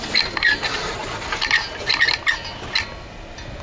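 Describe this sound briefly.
Slot car chassis with a front motor and drive shafts running a lap of the track.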